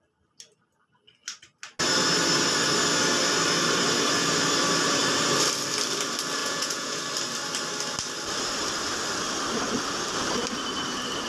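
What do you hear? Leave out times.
Potato pieces frying in hot oil in a kadai.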